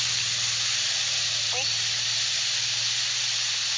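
A steady hiss with a low hum beneath it, unchanging in level.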